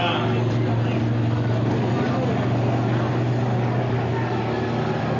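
Vehicle engine running at a steady low speed, a constant drone that changes near the end.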